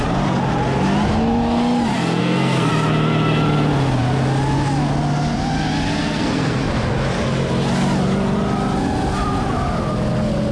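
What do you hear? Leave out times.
Drift car's engine revving hard in repeated climbs to high revs, each held near the top before dropping.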